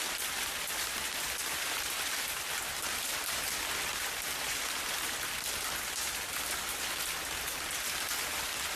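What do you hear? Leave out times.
Steady rain falling, an even hiss dotted with many small clicks from individual drops.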